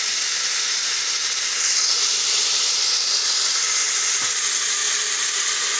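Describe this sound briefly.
Cumin seeds and chopped green chillies sizzling in hot oil in an aluminium pressure cooker, the sizzle slowly fading.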